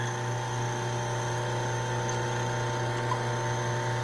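Eureka Oro Mignon Single Dose coffee grinder switched on and running empty, its motor spinning the burrs with no beans going through. It makes a steady hum.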